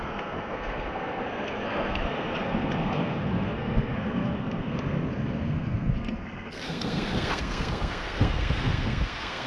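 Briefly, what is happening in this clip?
Small waves breaking and washing up a sandy shore, with wind buffeting the microphone.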